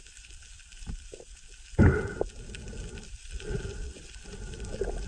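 Underwater ambience heard through an action-camera housing: a low rumble of moving water with scattered sharp clicks, and a sudden loud thump about one and a half seconds in.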